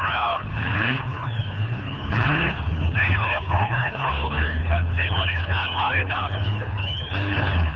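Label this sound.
car engine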